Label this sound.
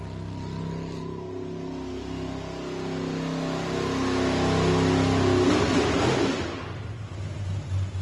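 car engine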